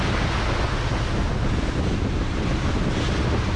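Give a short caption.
Wind buffeting the microphone on a ferry deck, a steady low rumble, over the rushing wash of sea water.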